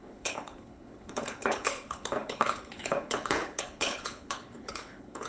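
Back of a metal spoon grinding and clinking against a small glass bowl, crushing coriander seeds and peppercorns. Irregular scraping strokes and clinks, several a second, begin about half a second in.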